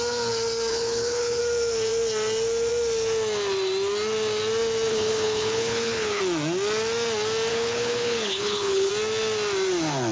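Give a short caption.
Stihl 362 two-stroke chainsaw running at full throttle, sawing through wood slabs, its pitch dipping briefly several times under load.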